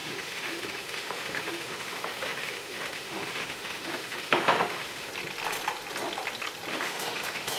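Corn and shrimp kakiage fritters frying in a pot of hot oil: a steady sizzle, with two short sharp knocks, about four and a half and about seven and a half seconds in.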